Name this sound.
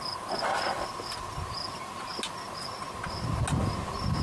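insect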